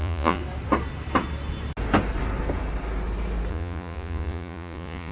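Street ambience at a roadside grill stall: a low engine hum with a run of sharp knocks, about two a second, in the first two seconds. After that comes a steadier, noisier hum.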